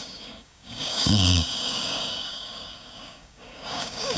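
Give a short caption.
A person snoring.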